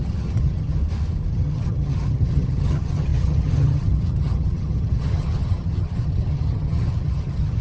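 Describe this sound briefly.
Strong typhoon wind and rain, the gusts buffeting the microphone into a loud, uneven rumble, heard from a moving car.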